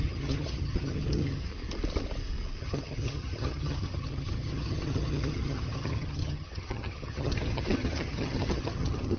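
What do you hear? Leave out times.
Mountain bike riding fast down a dirt forest trail: tyres rumbling over roots and stones, with constant knocking and rattling from the bike. Wind buffets the microphone.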